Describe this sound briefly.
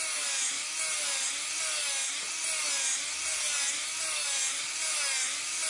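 Angle grinder fitted with a foam-backed sanding disc, sanding a wooden axe handle.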